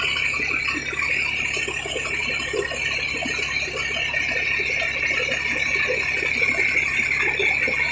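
A fire engine's diesel engine idling close by: a steady drone and hum, with light, scattered metallic rattling over it.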